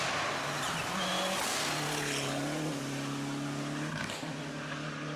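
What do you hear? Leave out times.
Rally cars driven at full speed on a loose gravel stage, engines revving up and down through gear changes, with tyres working the gravel.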